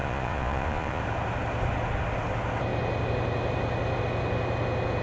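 DB class 215 diesel locomotive running steadily at idle, a constant low rumble. A faint steady high whine joins about two and a half seconds in.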